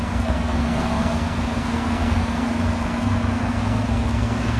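City bus standing at a stop with its engine idling: a steady low drone under a constant hum.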